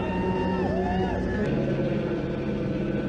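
A helicopter circling overhead at a distance: a steady low engine and rotor drone under crowd voices.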